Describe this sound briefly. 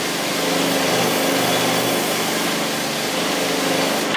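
An engine-driven high-pressure washer running steadily, its engine and pump humming under the hiss of the water jet. The tone of the machine changes abruptly several times.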